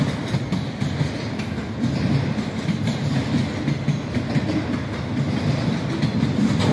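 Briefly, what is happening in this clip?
Freight train of autorack cars rolling past, its wheels running on the rails in a steady, continuous low sound.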